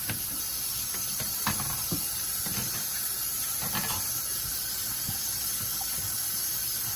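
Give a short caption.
Kitchen tap running.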